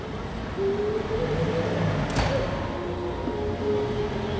Soundscape in the courtyard in front of the museum.
Vienna, Austria, 18 October, ~15:00